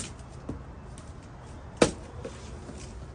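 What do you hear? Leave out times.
A cardboard box and its packing being handled: rustling, with about five sharp knocks and clicks.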